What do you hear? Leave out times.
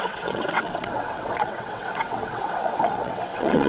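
Underwater noise picked up by a diver's camera on the seabed.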